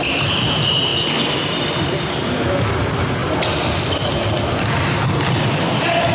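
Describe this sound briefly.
Basketball game sounds in a large sports hall: basketball shoes squeaking in short high chirps on the wooden court, the ball thudding as it is dribbled, and voices calling out, all echoing in the hall.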